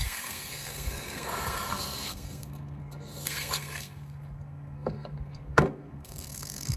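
Water rushing out of a newly installed Aquor frost-free house hydrant through a hose connector and short hose, in a long spurt and then a brief second one, as the hydrant is test-run for leaks. Then several sharp clicks and knocks from the connector and the hydrant's cover, the loudest about five and a half seconds in.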